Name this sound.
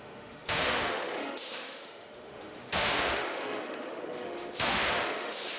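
machine pistol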